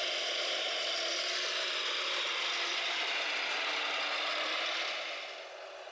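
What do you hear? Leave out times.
Radio-controlled Volvo L250G wheel loader model running on gravel.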